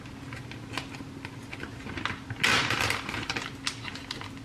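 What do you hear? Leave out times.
Crinkling and rustling of a plastic zip-top bag of frozen bulgogi being handled and squeezed over a frying pan: scattered clicks and crackles.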